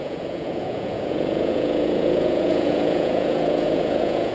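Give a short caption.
Go-kart engine heard from onboard, revving up and easing off again and again as the kart laps.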